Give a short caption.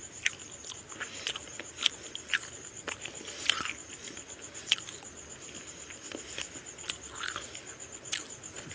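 Close-up eating sounds: irregular wet smacks and clicks of chewing fish head curry and rice eaten by hand.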